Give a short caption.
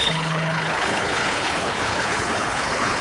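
Floodwater of a river in spate rushing past, a loud steady even roar.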